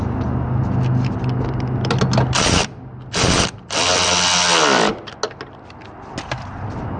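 Power drill with a socket spinning the 13 mm nut onto the bottom of a steel door-hinge pin, in three bursts on the trigger; the last and longest winds down in pitch as the nut runs tight. A few small clicks follow.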